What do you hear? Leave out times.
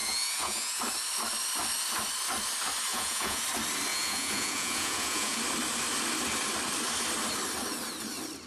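RIDGID mud mixer's motor running at speed with a steady high whine, its paddle churning a still-thin batch of mortar in a plastic bucket with a regular low pulse underneath.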